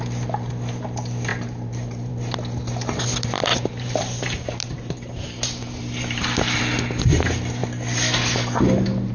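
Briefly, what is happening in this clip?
Weimaraner licking honey off a metal baking sheet on the floor, with small wet lapping sounds and light clicks of tongue and pan, over a steady low hum.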